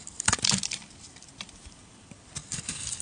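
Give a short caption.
A knife slicing through bars of dry soap with a crusty edge.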